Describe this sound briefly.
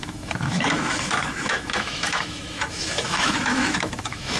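Handling noises of coax cable installation work: scattered sharp clicks and knocks with rustling and scraping.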